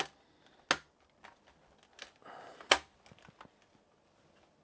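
Plastic clips of a Lenovo G50-70 laptop's bottom cover snapping loose as the panel is pried off: a run of sharp plastic clicks, the two loudest about a second in and near three seconds in, with fainter clicks between.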